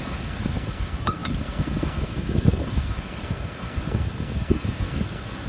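Steady rush of a waterfall with wind buffeting the microphone, and two quick metal clinks about a second in from a ladle knocking a metal pot.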